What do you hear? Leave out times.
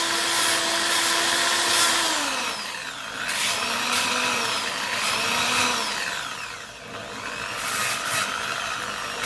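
Electric drill in a drill press spinning a sanding pad against a small wooden track link.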